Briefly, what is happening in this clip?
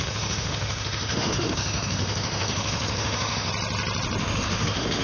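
Lifted golf cart's small petrol engine running as the cart drives over rough ground.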